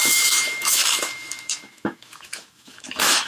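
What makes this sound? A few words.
message alert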